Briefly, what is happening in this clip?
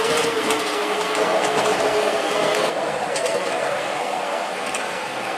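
O scale model CTA rapid transit train running on an elevated track: a steady electric motor whine that wavers slightly in pitch, over the running noise of wheels on the rails. The sound changes abruptly several times.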